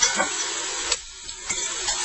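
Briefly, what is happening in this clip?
Browned ground chuck sizzling steadily in a stainless steel skillet, with a few light clicks against the pan.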